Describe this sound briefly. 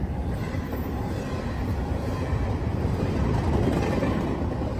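Norfolk Southern double-stack intermodal freight train passing close by.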